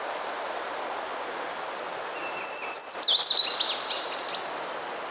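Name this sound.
bird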